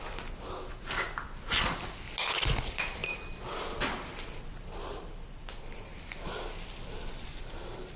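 Clicks, knocks and clinks of handling a handheld camera and flashlight as the light is switched on, loudest in a short cluster about two and a half seconds in. A faint, steady, high-pitched whine comes in for a second or two later on.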